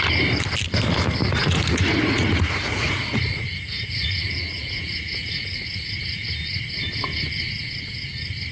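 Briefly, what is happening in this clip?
Night chorus of crickets: a steady, high, pulsing chirring throughout.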